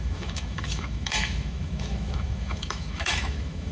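Light clicks and taps of a screwdriver tip and wire against the metal screw terminals of a switching power supply; two of the clicks are sharper, about two seconds apart.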